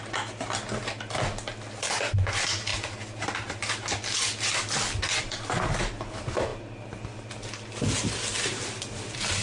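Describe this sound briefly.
A sealed box of trading cards being opened and its packs and cards handled: irregular clicks, taps and brief rustling and crinkling of wrapper, cardboard and card stock.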